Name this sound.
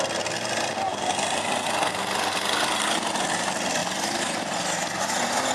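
car engine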